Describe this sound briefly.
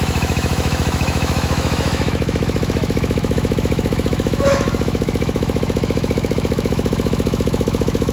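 Homemade table circular saw ripping a teak log lengthwise.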